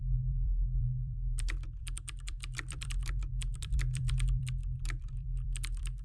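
Rapid typing on a laptop keyboard, a quick run of key clicks starting about one and a half seconds in, over a steady low hum.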